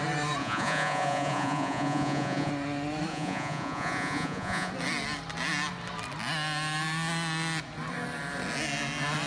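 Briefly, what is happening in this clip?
Several 50cc two-stroke motocross bike engines revving hard at once, each one's pitch rising and falling as it accelerates and shifts, overlapping all through.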